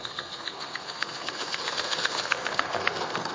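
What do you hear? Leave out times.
Live-steam 16mm-scale garden railway train passing close by: rapid clicking of its wheels over the track, with a rolling rumble.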